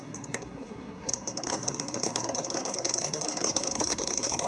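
Mini sewing machine running, its needle mechanism making a fast, even clatter that starts about a second in after a few light clicks.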